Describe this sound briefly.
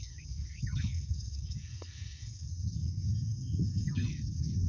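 Insects buzzing steadily at a high pitch, with short bird chirps now and then, over a low, uneven rumble.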